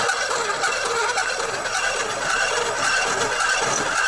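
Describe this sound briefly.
Home-built diamond-tipped glass-cutting machine running steadily, its electric motor and belt-driven pulleys turning the cutter around a glass telescope mirror blank. It makes a continuous dense rattling, grinding noise.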